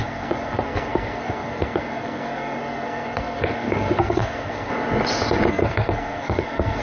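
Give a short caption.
Computer mouse clicking now and then over a faint steady hum of room tone.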